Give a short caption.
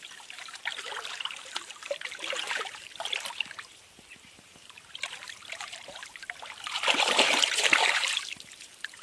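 Hands sloshing and scooping through shallow muddy water, with splashes and water trickling off the hands.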